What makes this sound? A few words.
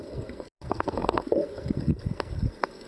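water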